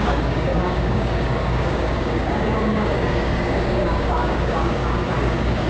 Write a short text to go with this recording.
Small village, Next to the bus stop, A group of elderly chat dialogue, Traffic Sound, Zoom H2n MS +XY